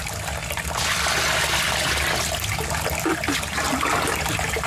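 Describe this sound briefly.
Water poured from a bucket over a woven salt-filter basket, splashing and trickling through into a stone basin below as brine.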